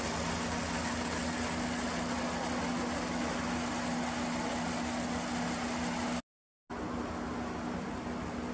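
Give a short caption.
Subaru Impreza WRX (GDA) turbocharged EJ205 flat-four, fitted with a Kakimoto muffler and an HKS air filter, idling steadily.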